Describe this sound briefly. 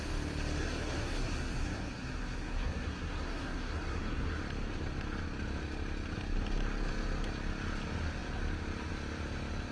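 2003 Yamaha Grizzly 660 ATV's single-cylinder four-stroke engine running under way.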